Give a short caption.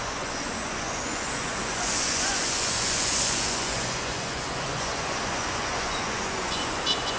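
Steady road traffic noise from a busy city street.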